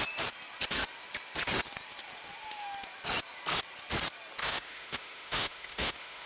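Cordless drill/driver in short repeated bursts, driving screws through metal strong-ties into a 2x4 wooden deck frame. The bursts are short and sharp, about one or two a second at uneven spacing.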